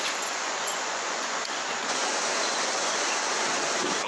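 Steady rush of river rapids, with a single sharp click about one and a half seconds in.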